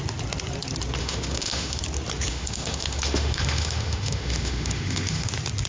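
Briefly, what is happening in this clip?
Long open wood fire crackling, with many irregular sharp pops over a low steady rumble.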